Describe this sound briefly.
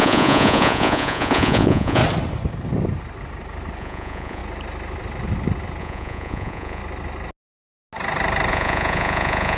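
Nissan Skyline R33 GT-R's RB26DETT twin-turbo straight-six engine, run after standing unused for a long time.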